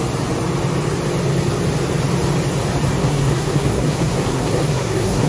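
A seed treater running steadily, with its motors, conveyor and tumbling drum giving a constant low mechanical drone as wheat seed is treated and tumbled.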